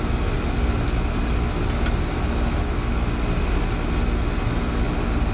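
Steady low rumble with a faint hum and hiss of machinery running in the background, with one faint click about one and a half seconds in.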